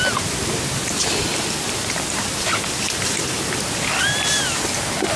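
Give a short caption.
Newborn kittens mewing faintly.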